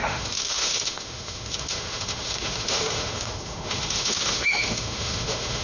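Cut elm branches swishing and crackling as they are dragged through grass, in three or four rough sweeps a second or two apart.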